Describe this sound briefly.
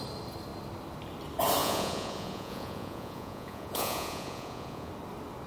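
Badminton rally.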